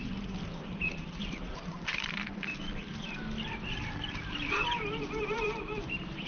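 Small birds chirping over a steady low background hum, with a sharp knock about one and a half seconds in and a longer wavering call with several tones about four and a half seconds in.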